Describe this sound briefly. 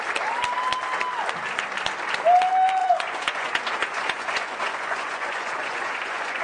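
A large audience applauding steadily in a standing ovation, dense clapping throughout.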